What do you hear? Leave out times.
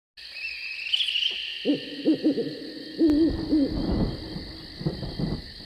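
Owl hooting.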